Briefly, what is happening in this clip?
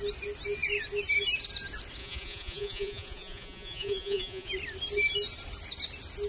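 A chorus of small birds chirping and twittering, many short high calls overlapping.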